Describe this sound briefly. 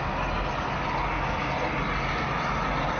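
Diesel engine of a 2004 John Deere 9520T track tractor idling steadily, a low even rumble.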